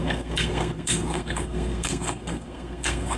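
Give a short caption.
A man chewing a mouthful of grilled-pork larb with sticky rice and raw vegetables.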